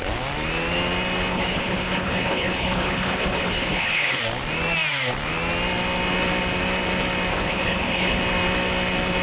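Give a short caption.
Small two-stroke engine of a used Mitsubishi 26 cc brush cutter revved up and held at high speed.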